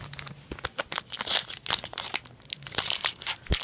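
Foil trading card pack wrapper being crinkled and torn open by hand: an irregular run of crackles and rips.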